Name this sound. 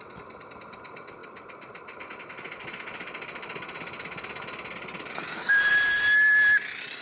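steam locomotive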